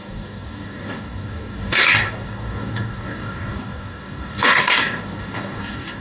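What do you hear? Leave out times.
Metal clanks and clicks as the lid of a small electric melting furnace is lifted and steel tongs are worked into its top.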